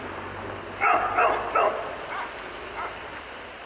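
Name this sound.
dog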